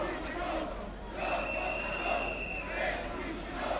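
Large crowd of protesters chanting and shouting in rhythm. A long, steady high whistling tone sounds over them for about a second and a half, starting about one and a half seconds in.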